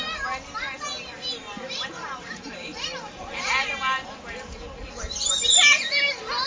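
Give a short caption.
Children's voices calling and chattering in a crowd.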